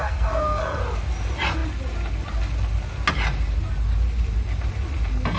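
Perforated metal spatula scraping and knocking against a blackened wok while stir-frying water spinach in boiling broth, with sharp scrapes about one, two and a half and five seconds in, over a steady low rumble.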